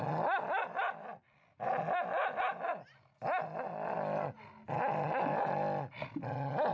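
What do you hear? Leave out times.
A dog snarling and growling at its own reflection in a mirror, taking it for a rival.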